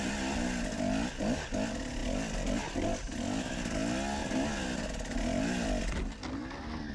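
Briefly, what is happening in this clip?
Enduro dirt bike engine, heard close from the rider's seat, revving up and down continually as the bike climbs a rocky, muddy trail. Scattered knocks and clatter from the bike over stones mix with the engine.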